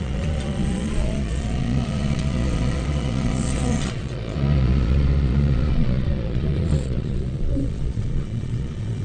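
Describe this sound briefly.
Volvo L60H wheel loader's diesel engine running hard under load while pushing snow, with a whine that rises and falls several times as the machine works and lifts the loaded snow pusher.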